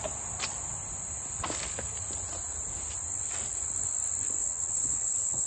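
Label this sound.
crickets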